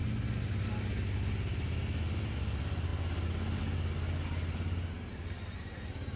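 A motor vehicle's engine running as a low, steady rumble, louder for about the first five seconds and then dropping away.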